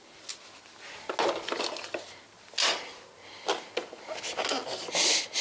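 Metal parts being handled: a few separate clinks and knocks, the sharpest about two and a half seconds in, with a brief scraping rustle near the end.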